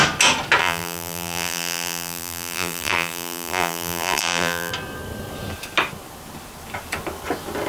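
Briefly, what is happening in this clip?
Scattered sharp clicks and knocks of an RV gas stove being put back together and its control knobs pushed and turned.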